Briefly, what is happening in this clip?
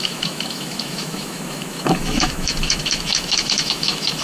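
Airsoft guns firing.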